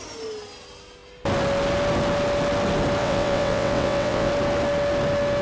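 Electric ducted fan of a radio-controlled jet. First a brief pass heard from the ground, its whine dipping slightly in pitch as it goes by. From about one and a half seconds in, a loud steady fan whine under heavy wind rush, heard from a camera mounted on the model's fuselage.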